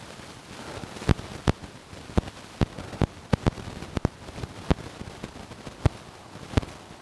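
About a dozen sharp clicks or pops, irregularly spaced over some five seconds, over a faint steady hiss.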